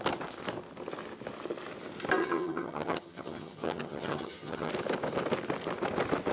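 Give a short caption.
Sphagnum peat moss potting mix being poured from its plastic bag into a pot: a dense, steady crackle of falling soil, with the bag rustling as it is tipped and held.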